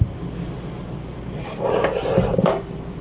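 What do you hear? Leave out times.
Light kitchen handling noises from hands working a filled tortilla on a grill plate: a few scattered small clicks and taps.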